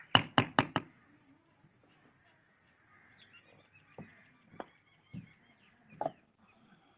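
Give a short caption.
Hammer striking a brick in quick runs of blows.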